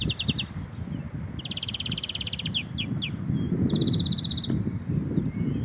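European greenfinch singing: a string of rapid trills, a short one near the start, a longer one about two seconds in and a higher-pitched one about four seconds in, with a few single chirps between.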